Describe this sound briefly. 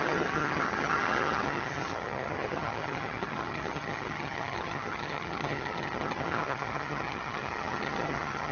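Scania road train driving at speed.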